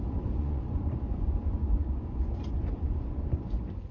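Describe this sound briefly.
Ford Crown Victoria heard from inside the cabin.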